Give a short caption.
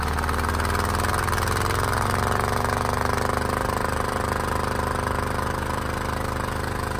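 Freefall lifeboat's diesel engine running under test with heavy blowby.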